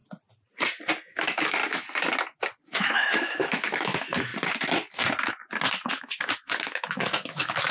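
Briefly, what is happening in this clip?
A sealed plastic pouch of fish attractant being torn open and crinkled by hand.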